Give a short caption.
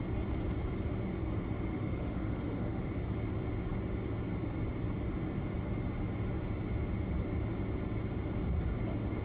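Cabin noise inside a Boeing 767-300ER airliner taxiing on the ground: a steady low engine hum and rumble with a few faint whine tones.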